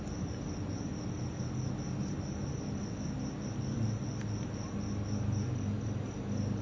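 Insect trilling: a high, evenly pulsing note that keeps going steadily, over a low hum.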